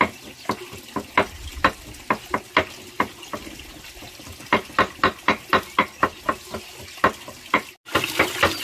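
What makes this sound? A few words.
knife chopping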